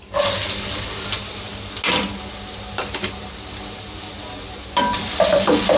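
Chopped onions dropped into hot oil in a pressure cooker, sizzling at once with a steady frying hiss. A single sharp knock about two seconds in, and near the end a wooden spatula stirring the onions, knocking and scraping against the pot.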